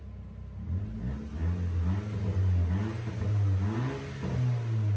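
Audi TT's turbocharged engine revved in several quick blips and settling back, running loud through an exhaust with its rear silencer (back box) cut off. The sound cuts off suddenly near the end.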